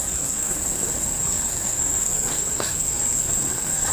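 Insects buzzing steadily at a high, even pitch, with one faint click about three seconds in.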